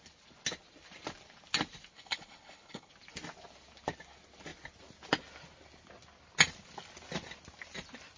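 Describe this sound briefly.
A series of irregular sharp knocks and clicks.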